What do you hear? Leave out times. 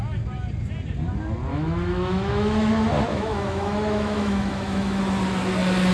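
A side-by-side's engine revving up and held at high revs as it pulls through a deep mud hole.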